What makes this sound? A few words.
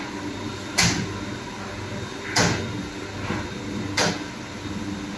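scoop on bowl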